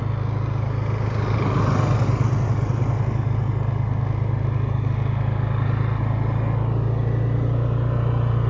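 Motorcycle engine running steadily while riding, with wind and road noise over it; a brief louder rush of noise comes about a second in.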